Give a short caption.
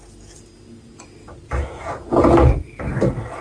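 Cast-iron top slide of a vintage Lorch lathe pushed by hand along its dovetail ways, metal sliding and scraping on metal.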